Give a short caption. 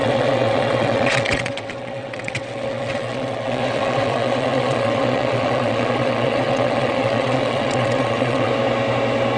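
Incubator fan running with a steady hum and one constant mid-pitched tone.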